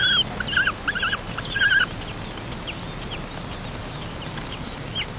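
Common kestrels calling at the nest: a quick run of short, high, arched calls that stops about two seconds in, followed by a few faint, thin downward chirps.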